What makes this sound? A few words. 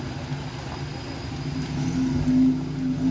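car engine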